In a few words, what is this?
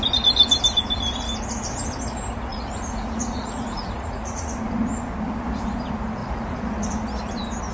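train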